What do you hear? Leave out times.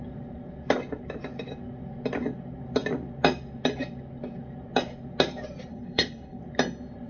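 A metal spoon clinking and scraping against the inside of a tin can of wet cat food, in two runs of quick sharp taps with a pause between them. A steady low hum runs underneath.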